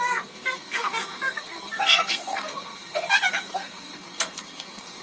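Chickens clucking faintly in the background, a few short calls spaced about a second apart.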